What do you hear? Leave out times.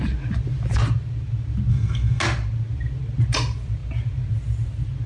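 Handling noise from a phone held in the hand: a few sharp clicks and rubs.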